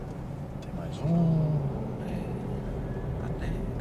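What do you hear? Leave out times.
Car engine and road noise heard from inside the cabin while driving.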